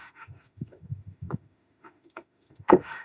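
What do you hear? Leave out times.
Kitchen knife chopping manzano chiles on a wooden cutting board: irregular clusters of sharp knocks as the blade hits the wood.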